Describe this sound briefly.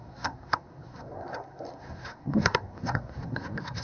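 Filling knife pressing and scraping two-part wood filler into a damaged wooden threshold: soft rubbing scrapes with a few sharp clicks.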